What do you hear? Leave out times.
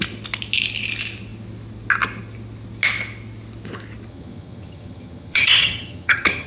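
Hands handling and opening small plastic pots and a zippered pouch: a series of sharp plastic clicks and snaps.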